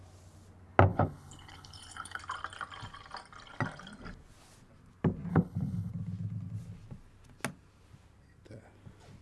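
Tea poured from a porcelain teapot into a small tea bowl, quiet. A sharp clink of china about half a second in, then a pouring trickle lasting about two and a half seconds. A few light clinks of crockery follow.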